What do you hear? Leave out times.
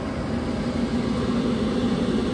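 Powered-up 1998 Mori Seiki TL-40Y/3000 CNC lathe with its hydraulic unit and chip conveyor running.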